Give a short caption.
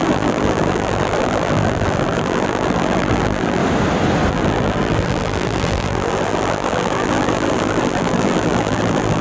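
Steady rush of fast-flowing water, with wind buffeting the microphone.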